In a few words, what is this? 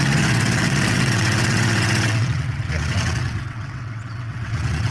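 truck engine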